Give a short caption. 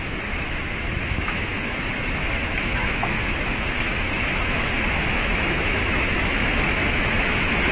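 Night insects.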